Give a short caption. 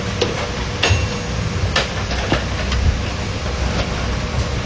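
Scattered light clicks and taps of a screwdriver and hands on the sheet-metal frame of an HP LaserJet 1010 being reassembled, over steady background noise.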